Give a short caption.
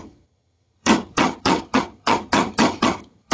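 Sharp metal-on-metal taps as the folded hem edge of a thin sheet-metal patch panel is struck against a steel bar to close the fold. There are three taps, a short pause.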